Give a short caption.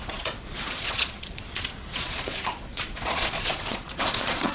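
Plastic packaging and small zip-lock bags of half pearls crinkling and rustling in irregular bursts as they are rummaged through and taken out of a parcel.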